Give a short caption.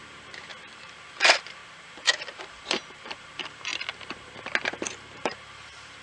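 A string of irregular sharp clicks and taps over a quiet background.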